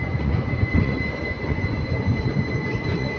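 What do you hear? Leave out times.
Passenger train coaches rolling on the adjacent track.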